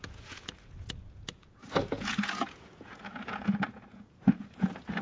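Light hammer taps on a nail in a maple trunk, then a plastic sap bucket scraping and knocking against the tree as it is hung on the spile, with one sharp knock about four and a half seconds in.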